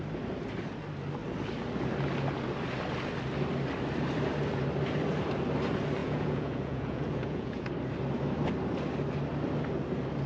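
Jeep Wrangler TJ engine running steadily at low speed as it crawls along a rough off-road trail, with scattered clicks and knocks over a steady rushing noise.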